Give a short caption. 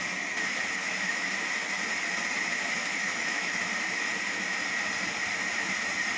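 Large horizontal band sawmill running, its blade cutting lengthwise through a squared log: a loud, steady whine and hiss without pause.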